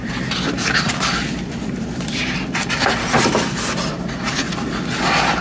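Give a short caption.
Pages of a picture book being turned by hand: several soft paper rustles and swishes.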